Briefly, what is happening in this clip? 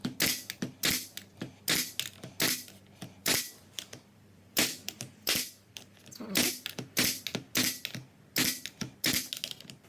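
Narrow crown stapler firing staples through two sheets of plywood into a backing board.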